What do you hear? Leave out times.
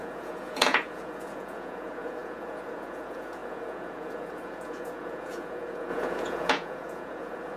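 Pine wood strips knocked together and set down on a board as they are arranged, giving a handful of sharp wooden clacks.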